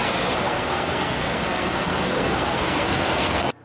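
Steady outdoor background noise, an even hiss with no distinct events, that cuts off abruptly near the end.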